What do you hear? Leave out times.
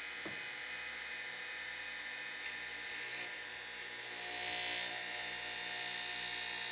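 Surface grinder wheel spinning with a steady hum while an end mill's flute is ground in a Weldon sharpening jig, a thousandth deeper.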